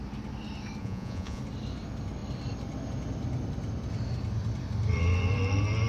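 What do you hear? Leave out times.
Steady low rumble of a car's engine and road noise, heard from inside the cabin.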